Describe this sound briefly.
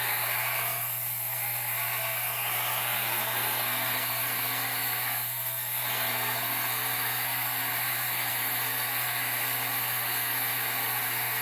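Hydraulic pump of a 1/14-scale Earth Digger 360L RC excavator whining steadily while the boom, stick and bucket cylinders all move at once.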